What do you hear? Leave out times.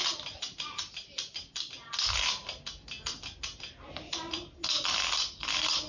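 Fast, dense clicking and crackling of small plastic parts worked by hand, coming in spells.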